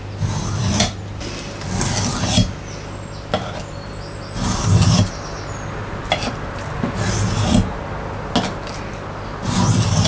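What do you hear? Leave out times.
A bushcraft knife blade scraped back and forth across the coarse side of an oiled bench stone.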